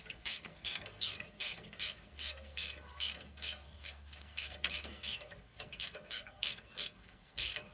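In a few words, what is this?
ratchet wrench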